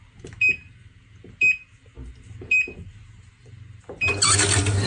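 Washing machine control panel beeping as its buttons are pressed: three short high beeps, about one a second. About four seconds in, a loud, noisy sound cuts in and takes over.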